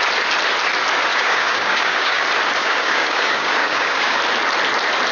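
A crowd of adults and children applauding: the clapping breaks out suddenly just after the start and stays steady.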